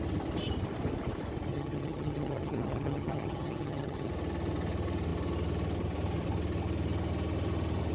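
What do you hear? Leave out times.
A vehicle engine running while moving along a street, with heavy wind rumble on the microphone.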